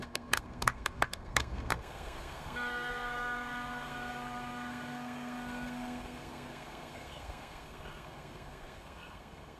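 A group of people clapping for about two and a half seconds, then a ship's horn sounding one long, steady blast of about three and a half seconds that fades away. A few faint, short falling calls follow near the end.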